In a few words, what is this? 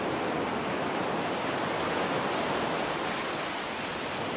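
sea water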